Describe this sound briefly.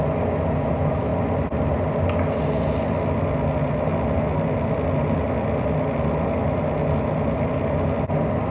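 A steady low mechanical hum made of several fixed tones, like an idling motor or running machine.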